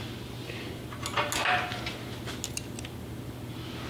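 A small metal pick clicking and clinking against a V-twin engine's steel cam sprocket and cylinder head: a cluster of sharp taps with one short ringing clink about one and a half seconds in, then a few lighter clicks, over a steady low hum.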